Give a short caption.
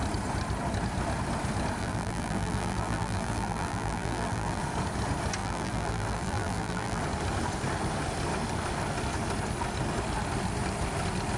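J.I. Case steam traction engine working under load pulling a subsoil plow.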